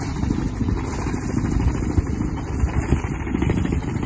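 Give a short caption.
Low, steady drone of a sailboat's small Yanmar inboard diesel as the boat motors slowly across the water.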